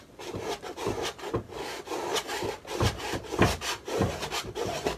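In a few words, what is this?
paint scraper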